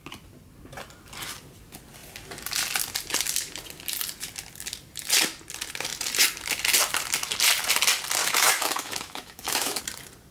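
Plastic trading-card pack wrapper crinkling and tearing as it is ripped open by hand. The crackling starts about a second in, runs in quick irregular bursts and dies away near the end.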